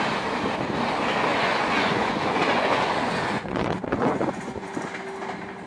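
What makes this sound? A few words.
passenger train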